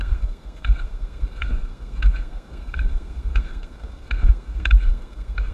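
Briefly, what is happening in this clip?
Footsteps in packed snow at a steady walking pace.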